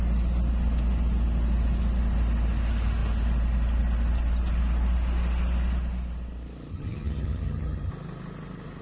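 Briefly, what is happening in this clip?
Truck engine and road noise heard from inside the moving cab, a loud steady rumble.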